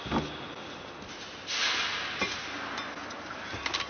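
A cupboard door is unlatched and bumps open with a thud. About two seconds in comes a short rushing scrape, then a few sharp knocks, as a breathing-apparatus set and its compressed-air cylinder are pulled out of the locker.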